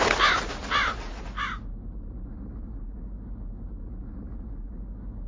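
A crow cawing: about four harsh calls in the first two seconds, then only a low steady background. Near the end a crackling hiss begins.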